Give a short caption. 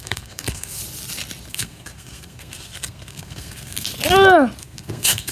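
Plastic and foil packaging of Pokémon card booster packs being torn and crinkled by hand, with scattered sharp crackles and a few short tearing bursts. The packs resist tearing open by hand.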